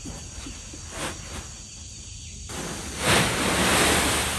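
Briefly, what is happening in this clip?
Dry rice husks pouring out of sacks onto a concrete floor: several long hissing rushes. Under them runs a steady high chirring of insects.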